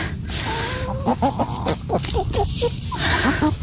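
Foraging hens clucking, a steady run of short, low calls close by.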